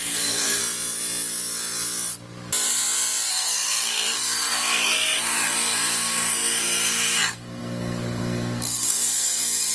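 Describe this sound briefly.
Delta bench grinder running, with a coil-spring steel knife blade pressed against its spinning wheel: a steady motor hum under a harsh grinding hiss. The sound breaks off briefly a few times.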